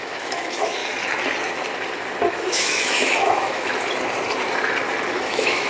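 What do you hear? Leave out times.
Noodles and vegetables sizzling steadily in a hot wok.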